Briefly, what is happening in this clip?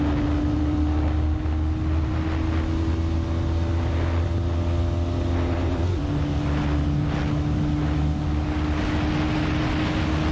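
Bajaj Pulsar NS200's single-cylinder engine pulling at full throttle during a top-speed run, heavy wind rush on the microphone.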